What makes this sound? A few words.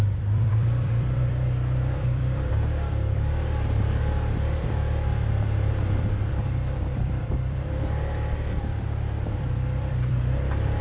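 UTV engine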